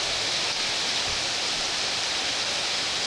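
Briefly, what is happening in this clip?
Heavy rain falling steadily in a thunderstorm, a dense, even hiss with a few faint sharp taps.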